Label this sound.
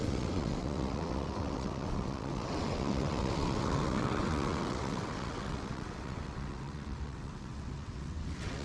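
ocean surf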